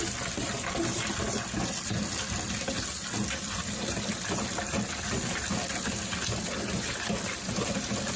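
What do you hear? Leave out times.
Kitchen tap running hot water into a stainless steel sink, a steady rush, with a couple of sharp clinks.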